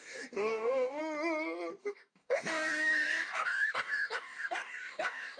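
A woman laughing: first a wavering, wobbling laugh, then a high breathy squeal about two and a half seconds in, then a run of short laugh bursts at about four a second.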